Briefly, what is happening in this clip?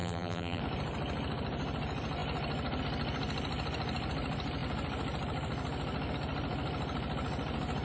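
Motor of a narrow wooden river boat running steadily under way, with water rushing past the hull.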